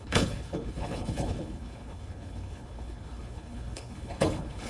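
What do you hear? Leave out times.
Hand wire strippers closing on electrical wires and pulling the insulation off their ends: a few faint clicks and rustles.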